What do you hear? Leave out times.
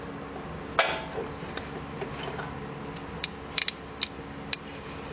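Klein ratcheting wire crimper clicking as it is squeezed down on heat-shrink butt connectors: a single sharp click.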